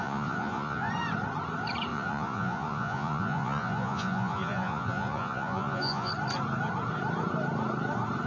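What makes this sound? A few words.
siren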